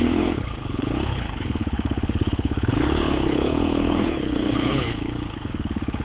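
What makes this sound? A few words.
dirt bike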